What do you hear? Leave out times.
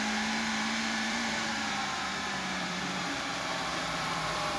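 Toyota 3S-GTE 2.0-litre turbocharged four-cylinder engine of a 1991 Celica GT-Four making a power run on an all-wheel-drive chassis dyno. The engine note climbs steadily in pitch for most of the run.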